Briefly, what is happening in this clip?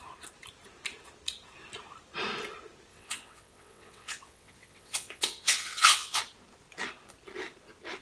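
A mouthful of Pringles potato crisps being chewed.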